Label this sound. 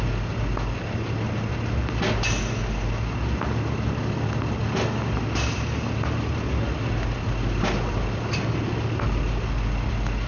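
tennis ball machine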